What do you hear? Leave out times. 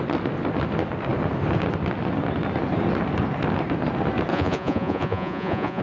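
Fireworks finale barrage: many aerial shells bursting in quick, overlapping succession. A continuous rumble of booms is studded with many sharp cracks.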